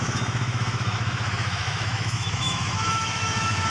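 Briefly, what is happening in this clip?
Bus engine running as the bus drives, heard from inside the cabin.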